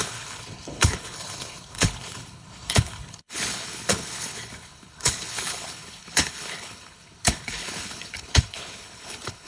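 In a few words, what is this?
hoe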